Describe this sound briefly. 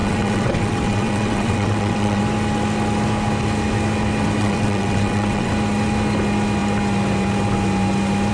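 Tractor pulling a pneumatic seed drill while drilling.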